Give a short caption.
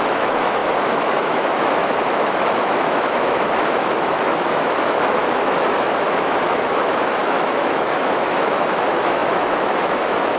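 Steady wind rush and road noise over a roof-mounted camcorder's microphone on a car driving at speed, an even hiss with no engine note coming through.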